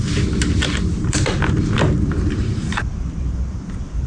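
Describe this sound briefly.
Small plastic clicks and rustles of wiring-harness plug connectors and wires being handled and pushed together.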